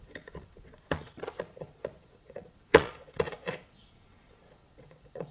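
Side cutters snipping through a flat metal earth braid: a series of small sharp clicks and snips, the loudest about three seconds in.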